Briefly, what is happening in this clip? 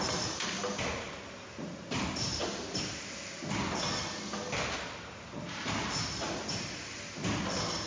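Five-colour pad printing machine cycling automatically: pneumatic cylinders clack and hiss as the print heads stamp and the table indexes.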